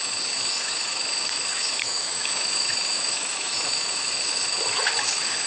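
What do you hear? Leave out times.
Insects trilling steadily at several high pitches.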